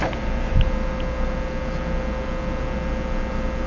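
Steady low electrical hum and hiss of a desktop recording setup, with a soft low thump about a second in and a couple of faint ticks.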